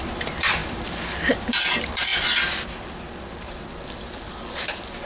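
A person tasting hot food from a fork: a click, then two short breathy hisses about two seconds in, and a faint click near the end, over low room noise.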